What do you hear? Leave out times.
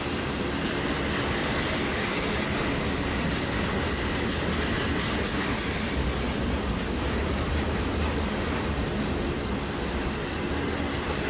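Union Pacific intermodal freight cars rolling past with a steady, loud rumble and rattle of wheels on the rails.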